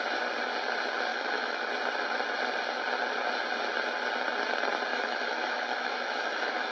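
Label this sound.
hiss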